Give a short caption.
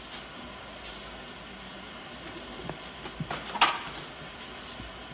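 Karate sparring: scattered sharp slaps and thuds of punches and kicks landing on padded sparring gloves and foot pads, about a dozen in all.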